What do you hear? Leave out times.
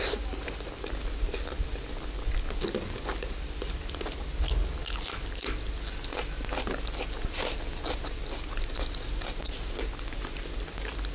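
Close-miked mouth sounds of a person biting and chewing oxtail stewed in tomato sauce. Sharp clicks and crunches are scattered irregularly throughout.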